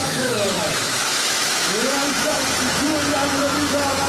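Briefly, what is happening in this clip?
Twin gas-turbine engines of a custom pulling tractor whining steadily at full power through the pull.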